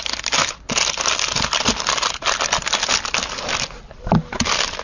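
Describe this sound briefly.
Foil-lined plastic ice cream bar wrappers being torn open and peeled off by hand: continuous crinkling and rustling with tearing, and a few sharp snaps.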